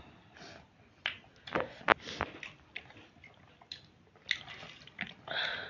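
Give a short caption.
A carbonated drink poured from a can into a ceramic mug, the liquid splashing and fizzing, among scattered small clicks and knocks.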